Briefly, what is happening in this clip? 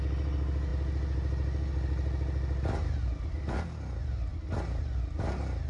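2016 Suzuki SV650's 645 cc V-twin engine through its stock silencer.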